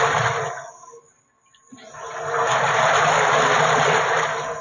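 Liquid churning and swishing in a stainless-steel mixing tank as its motor-driven agitator stirs it, swelling and fading in a cycle of about four seconds. The rushing dies away about a second in, stops briefly, and builds again, then fades once more near the end: the timer is reversing the agitator's direction every four seconds.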